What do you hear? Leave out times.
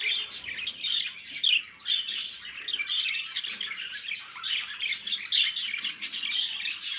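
Budgerigars chattering.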